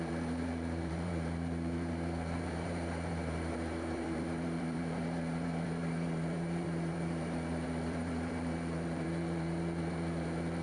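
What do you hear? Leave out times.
Twin Otter's turboprop engines and propellers in a steady, loud propeller tone with a pulsing beat between the two propellers.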